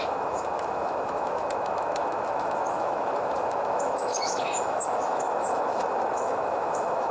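Small songbirds calling: a quick run of high, falling notes at the very start and again about halfway through, then scattered short chips. Faint light taps as a red-bellied woodpecker pecks at seeds in a hollow wooden stump, over a steady outdoor background hiss.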